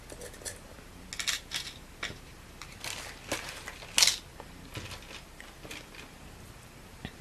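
Plastic zip bags of beads rustling and crinkling as they are handled, with scattered light clicks of small hard pieces; the loudest crinkle comes about four seconds in.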